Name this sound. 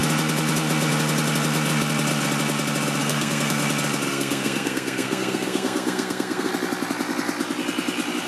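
motorcycle engine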